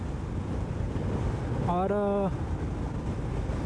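Steady wind rush on the microphone over the running single-cylinder engine of a Royal Enfield Scram 411 at highway speed, around 100 km/h.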